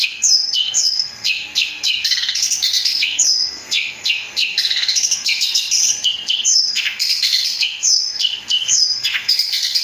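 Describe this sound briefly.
Caged long-tailed shrike (cendet) singing loudly and without pause: a rapid, unbroken chatter of short chirps.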